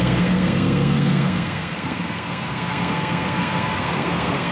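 Engine idling with a loud low hum that drops away about one and a half seconds in, leaving a quieter engine drone over a steady hiss.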